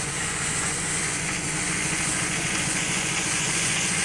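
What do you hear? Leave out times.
A treadmill's motor and belt run at high speed with a steady hum, under a loud, continuous scraping of a small plastic Polly Pocket doll held against the moving belt.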